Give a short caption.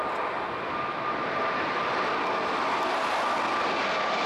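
Boeing 747-8F freighter's four GE GEnx-2B turbofans at takeoff thrust as the jet climbs out overhead.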